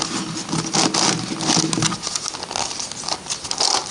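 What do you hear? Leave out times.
MF8 Gigaminx puzzle being turned by hand: quick, irregular clicking and clacking of its plastic layers as they are twisted, with brief pauses between runs of turns.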